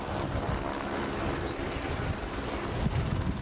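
Light single-rotor helicopter hovering low over a helipad: a steady beat of the main rotor blades with the engine running.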